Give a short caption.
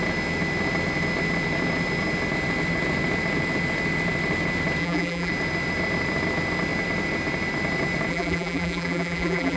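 Steady drone of a news helicopter's engine and rotors, heard from on board the aircraft, with a thin steady high tone over it.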